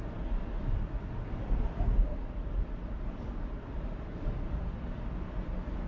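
Car travelling at highway speed: a steady low rumble of road and engine noise.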